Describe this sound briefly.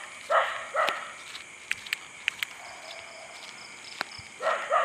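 A dog barking repeatedly: short separate barks, some in quick groups of two or three.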